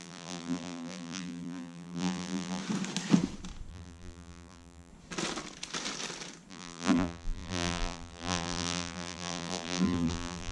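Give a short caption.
Plastic bags and wrapping crinkling and rustling with small knocks as parts are unpacked from a cardboard box and handled.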